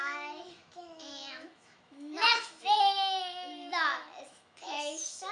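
Young girls' voices singing in high, drawn-out notes, with a long held note from about two seconds in.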